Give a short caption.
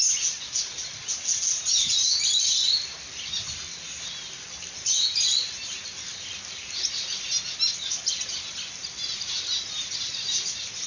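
Zebra finches in an aviary calling.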